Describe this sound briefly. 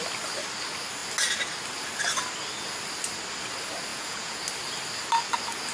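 About seven sharp wooden knocks in quick succession as a stick is struck while a forked-stick pot hanger is built.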